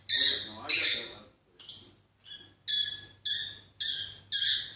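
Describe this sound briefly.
Peach-faced lovebird singing.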